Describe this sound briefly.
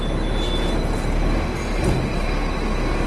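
Hong Kong double-decker trams and street traffic, heard from the tram's upper deck: a steady rumble.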